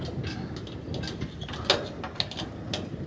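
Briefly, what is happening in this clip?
Pliers clicking and tapping on a metal mast rigging fitting while a clevis pin is worked out: about five sharp, irregular clicks over a steady low rumble.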